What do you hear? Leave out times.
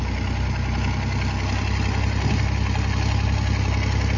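Hürlimann H-6170T tractor's diesel engine running hard while pulling a weight-transfer sled.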